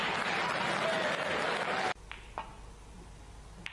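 Snooker crowd applauding a lucky pot, cut off abruptly about halfway through. Then comes a quieter hall with a couple of faint clicks, and near the end a single sharp click of a cue tip striking the cue ball.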